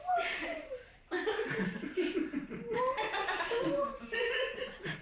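People laughing in short, repeated bursts, with a louder burst near the end.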